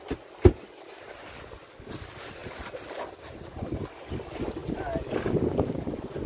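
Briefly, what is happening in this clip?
Wind buffeting the microphone over the sea around a wooden outrigger fishing boat, with scattered knocks and clatter of gear on the deck.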